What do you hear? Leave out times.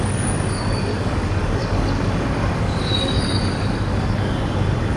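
Steady outdoor background noise like distant traffic, with a constant low hum. A few short, thin high chirps, typical of small birds, sound at intervals throughout.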